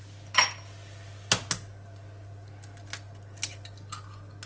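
Scattered sharp clicks and taps, the loudest about half a second in and a close pair about a second later: an egg shell being tapped and cracked against a ceramic baking dish.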